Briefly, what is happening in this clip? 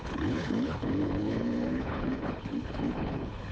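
Husqvarna dirt bike engine revving up and down under throttle as it is ridden.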